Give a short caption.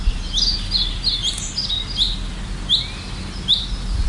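Songbirds singing: several short, fast high trills.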